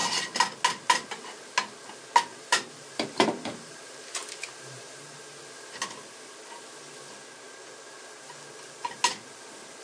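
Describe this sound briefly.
Wooden spatula scraping and knocking against a frying pan as sliced onions are stirred over low heat, with a faint sizzle underneath.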